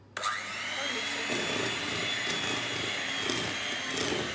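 Electric hand mixer switched on about half a second in, its motor whine rising quickly and then running steadily as the beaters mix cake batter in a bowl.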